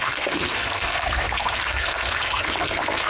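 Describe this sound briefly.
Shallow rocky creek running over stones: a steady rush and trickle of water.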